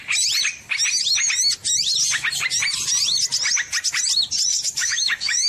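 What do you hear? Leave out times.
A bird-trapping lure recording of small songbirds chirping fast and without a break, many high calls overlapping. The sound is loud and even throughout.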